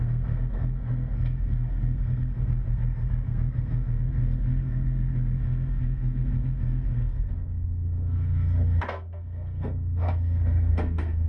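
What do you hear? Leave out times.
Race car engine heard from inside the stripped cabin.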